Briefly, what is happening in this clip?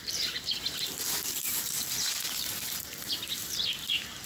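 Small birds chirping now and then over a quiet outdoor background.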